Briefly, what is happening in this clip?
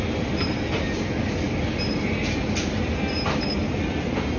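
Steady low rumble of a moving vehicle.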